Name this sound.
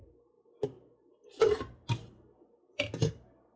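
pot lid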